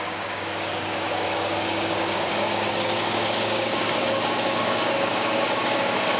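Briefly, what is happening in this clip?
EMD GP7 and FP9 diesel-electric locomotives running under power as they approach and pass.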